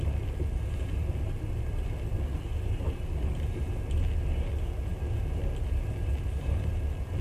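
Steady low rumble of a passenger train running along the line, heard from inside the carriage.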